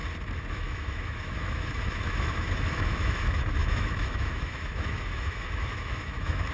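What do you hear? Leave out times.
Wind buffeting the microphone over the running engine and tyre noise of a Suzuki Burgman 400 scooter riding at a steady speed.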